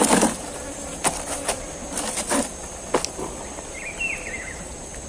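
Insects droning in a steady high pitch, with a short rustle at the start, scattered faint clicks and a brief chirp about three and a half seconds in.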